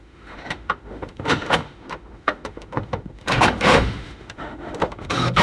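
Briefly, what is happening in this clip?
Cordless drill with a 3/8 socket driving a self-tapping screw through a steel bracket into a van's sheet-metal body, the screw drilling its own hole. Scattered metal clicks and rattles.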